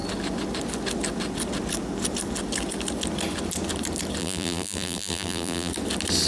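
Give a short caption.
Guinea pig chewing a lettuce leaf close to the microphone: rapid, continuous crunching and nibbling clicks.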